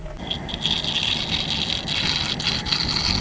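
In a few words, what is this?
water pouring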